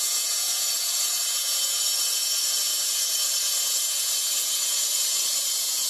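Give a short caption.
Angle grinder with a water-cooled diamond disc cutting through a slate slab: a steady high-pitched whine over a gritty grinding hiss.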